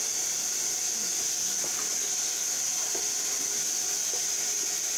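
Bathroom sink tap running steadily into the basin while an empty plastic butter tub is washed under it, with a few light knocks of plastic against the sink.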